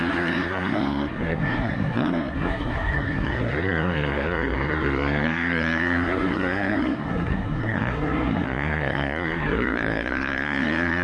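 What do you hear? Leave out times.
Motocross bike engine heard close up from the bike itself, under hard throttle, its pitch rising and falling over and over as the rider accelerates, backs off and shifts through the corners and straights.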